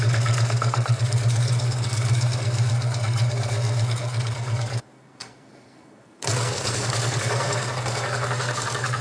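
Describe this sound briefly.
Scheppach scroll saw running and cutting through a wooden block, a steady hum with a hiss of sawing.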